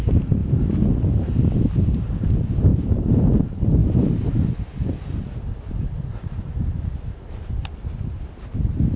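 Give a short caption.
Wind buffeting the microphone: a loud, gusting low rumble that swells and dips.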